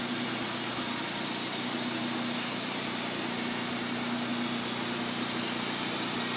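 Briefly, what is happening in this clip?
The Honda GX390 single-cylinder engine powering a portable sawmill, running steadily with an even, unbroken drone.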